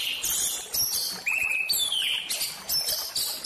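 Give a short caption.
Small songbirds singing and calling: a dense run of high-pitched chirps, quick rising and falling whistles and rapid trills, one phrase after another with hardly a pause.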